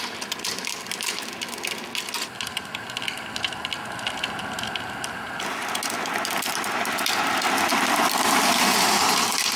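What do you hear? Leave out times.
Low big-wheel-style trike rolling on asphalt, its hard wheels rattling and grinding with many clicks.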